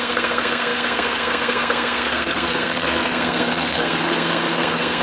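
Craftsman Atlas lathe running with a steady mechanical hum and gear rattle as the chuck spins brass hex stock. A high hiss joins about one and a half seconds in and fades near the end as the tool turns the brass down.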